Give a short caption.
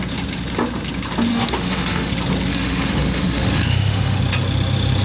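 Dump truck's engine running steadily.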